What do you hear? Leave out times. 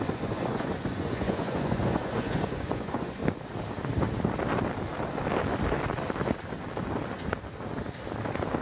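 Steam hissing from SR West Country Class steam locomotive 34027 Taw Valley as it moves slowly along the platform, mixed with wind rumbling on the microphone; no regular beat stands out.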